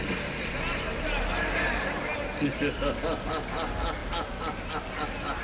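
Loud, dense low rumble with indistinct voices mixed in.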